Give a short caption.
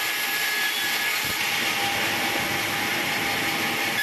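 Sawmill band saw running and cutting through a log.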